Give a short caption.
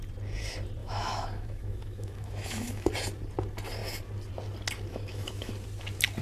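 Close-miked eating of soggy samosa chaat with ghugni: chewing and biting, with wet mouth clicks, smacks and soft crunches at irregular intervals. A steady low hum runs underneath.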